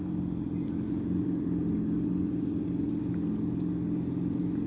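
A steady, loud low engine hum that drops away abruptly at the end.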